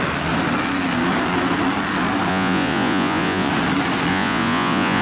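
Several motocross dirt bikes racing, their engines running together and rising and falling in pitch as the riders work the throttles around the track.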